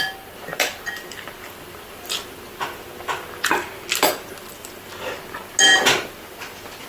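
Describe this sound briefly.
Crab and crawfish shells being handled and cracked by hand over a food container while eating, making a scattered series of short clicks and cracks.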